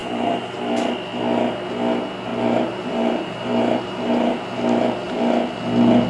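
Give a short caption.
Heat-pump compressor and fan of a Rheem Performance Platinum 40-gallon hybrid electric water heater (model XE40T10H45U0) running.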